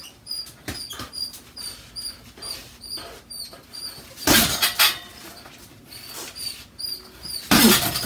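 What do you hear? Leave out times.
Boxing gloves punching a hanging vinyl punching bag.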